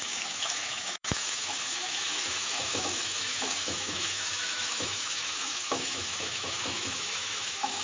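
Sliced onions sizzling in hot oil in a metal karahi, a steady hiss with a spatula scraping and tapping the pan as they are stirred. The sound cuts out for a moment about a second in.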